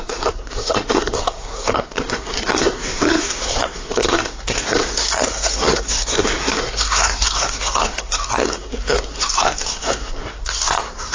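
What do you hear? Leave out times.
Close-up crunching of crushed clear ice being bitten and chewed, a dense run of sharp, irregular crackling crunches, with the scrape of a metal spoon in the ice.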